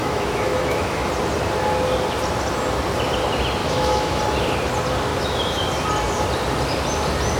Poznan, Naramowice district, nature reserve "Zurawiniec" - bells and trees
pulsing sound of distant church bells spilling over the trees. peaceful, rustling forest ambience on a sunny Sunday.
Poznan, Poland